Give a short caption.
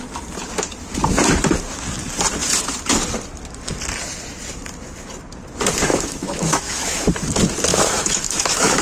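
Rummaging through dumped junk by hand: plastic bags crinkling and rustling, with irregular knocks and clatters of hard plastic items such as helmets being shifted, and a couple of quieter pauses.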